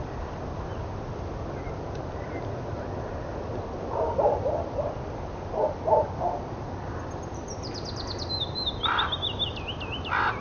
Dičiūnai, Lithuania, at sand quarry
Abandoned sand quarry. Soundscape.